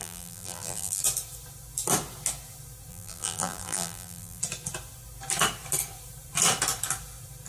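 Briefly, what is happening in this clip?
Eyeshadow blending brush worked over the eyelid: a faint string of short, irregular scratchy strokes.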